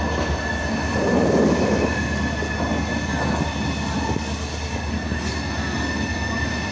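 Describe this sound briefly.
Coaches of the Vikramshila Express passenger train rolling past along the platform as it departs: a steady rumble of wheels on rail with a thin, continuous high whine.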